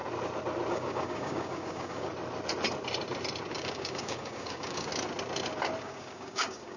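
Sipma Z224/1 square baler running with a steady rhythmic mechanical clatter, a patter of clicks in the middle and a few sharp metal knocks in the second half. The plunger has a knock that the owner cannot yet explain and suspects may be a bearing or the ratchet clutch.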